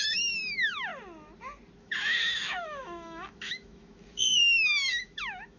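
Baby babbling and squealing to himself: a string of high-pitched calls that swoop up and then fall in pitch, each a second or less with short pauses between.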